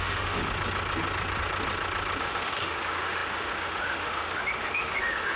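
Small electric motor running with a steady hum. Its low part drops about halfway through, and high, wavering chirps come in over it in the second half.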